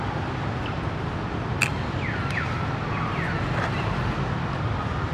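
Steady outdoor background hiss, a single sharp click about one and a half seconds in, then a string of short, whistle-like animal calls, each falling in pitch, from about halfway through.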